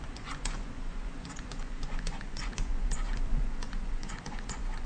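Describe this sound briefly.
A pen stylus tapping and scratching on a tablet screen as handwriting is written: an irregular run of light clicks over a low steady hum.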